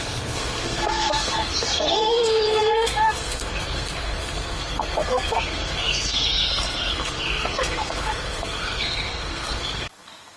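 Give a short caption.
Domestic chickens clucking as they peck at grain.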